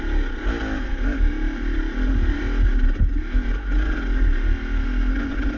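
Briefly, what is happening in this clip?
KTM dirt bike engine revving up and down as the bike climbs a steep, rocky single-track trail, its pitch rising and falling with the throttle. Knocks from the rocky ground and a steady low rumble run under it.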